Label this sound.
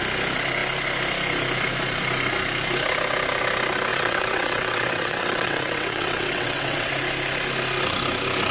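reciprocating saw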